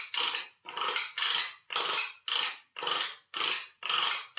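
A thin stick scraped rhythmically back and forth over the ridges of a plastic ice cube tray, played like a guiro: a rasping scrape about twice a second, around ten strokes in all.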